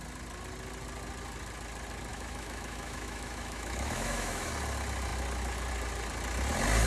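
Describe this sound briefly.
Hyundai Santa Fe engine idling and being revved in repeated throttle blips, in two runs of about three rises and falls each, a quarter of a minute apart. The revving is done to check the alternator's charging output on a battery tester.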